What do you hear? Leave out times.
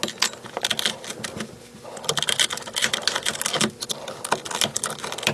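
Hobby knife blade prying and scraping shattered back glass off an iPhone 12 frame whose adhesive has been vaporized by laser: a fast, irregular run of sharp clicks, cracks and short scrapes as shards of glass chip away.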